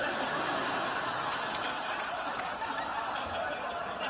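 Sitcom studio audience laughing: one long, even wave of laughter that starts suddenly and holds steady.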